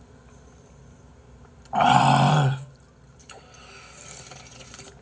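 A person drinking ramyeon broth straight from a bowl, with one loud slurp about two seconds in that lasts under a second.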